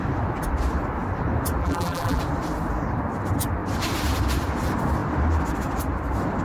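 Hand shears snipping ornamental grass and a plastic bag rustling: a few short sharp clicks over a steady low rumble and hiss.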